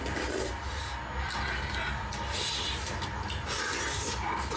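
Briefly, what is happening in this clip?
Close-up mouth sounds of eating a large crab soup dumpling.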